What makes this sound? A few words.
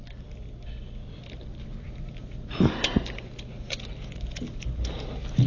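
metal parts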